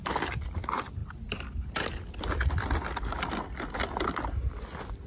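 Hard plastic toy vehicles knocking and clattering against each other while a plastic tarp crinkles under a hand gathering them from a pile, in irregular clicks and rustles.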